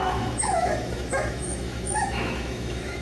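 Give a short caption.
Cockapoo puppy whimpering and yipping.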